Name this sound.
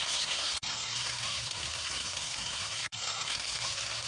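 frying oil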